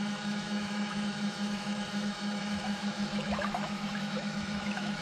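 Steady electric hum with a fainter whine above it from a small boat's trolling motor running, with a few faint short chirps near the middle.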